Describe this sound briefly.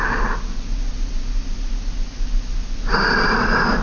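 A woman's soft, slow breathing close to the microphone.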